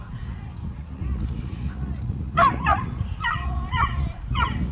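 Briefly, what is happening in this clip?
A puppy yipping and barking in play during tug-of-war, in short high calls.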